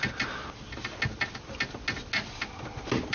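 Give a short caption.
Scattered small plastic clicks and taps as a hand twists a plastic twist-on water supply line nut off the underside of an RV faucet.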